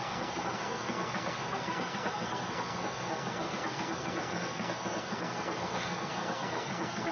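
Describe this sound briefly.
Metal lathe running under a turning cut of about 18 thousandths on a round part, a steady motor hum with the hiss of the cutting tool.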